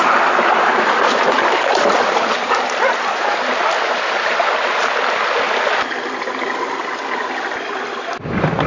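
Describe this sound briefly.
Shallow creek flowing over stones, a steady rush of water.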